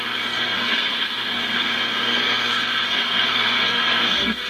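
AM car radio tuned between stations: steady static hiss with a low hum from the speaker of a 1969 Chrysler solid-state AM/8-track unit as its dial is turned toward weak stations at the low end of the band.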